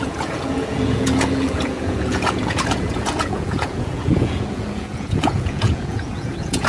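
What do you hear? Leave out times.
A baby's hands slapping and splashing the water of a shallow inflatable paddling pool: irregular short splashes, over a low steady hum.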